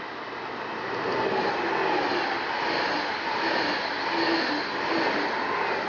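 Electric train passing close by: wheel-on-rail rumble with a light clatter swells about a second in, stays loud with small surges, then fades near the end.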